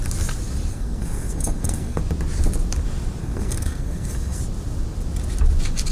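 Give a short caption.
A sheet of origami paper being folded and creased by hand: scattered crisp rustles and scrapes of paper, with soft thumps of the hands on the table.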